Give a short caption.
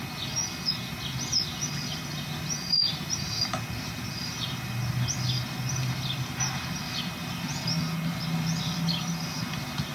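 Small birds chirping in short, scattered high notes, over a low steady rumble of background noise.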